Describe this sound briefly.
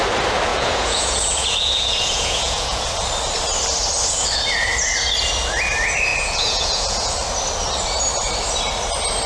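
Several songbirds singing and calling at once in woodland, with overlapping chirps, short downward notes and trills.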